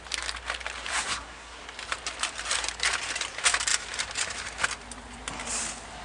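Aluminum foil crinkling in a run of short, faint crackles as foil-wrapped racks of smoked ribs are handled and lifted out of a barrel smoker.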